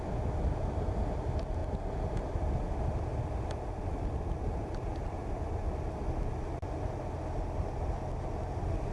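Motorcycle engine running steadily at road speed, mixed with the rush of wind over the moving bike.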